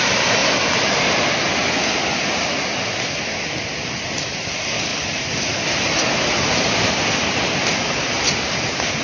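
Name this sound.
ocean waves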